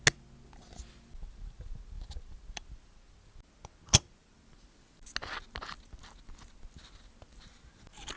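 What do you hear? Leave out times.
Small clicks and light handling noises from watch parts being fitted and handled by hand.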